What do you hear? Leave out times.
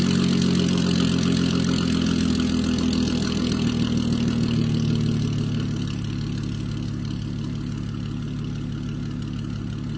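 Audi A7 3.0T's supercharged V6 idling through an ARMYTRIX cat-back valved exhaust, a steady deep drone with no sharp revs.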